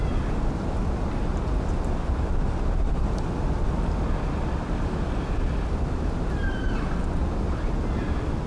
dale, Piramida, Slovenia - distant creaks
winds and creaking trees from afar
Podravska, Vzhodna Slovenija, Slovenija